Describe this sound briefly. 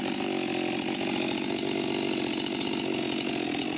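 Stihl MS 462 two-stroke chainsaw cutting through a walnut log.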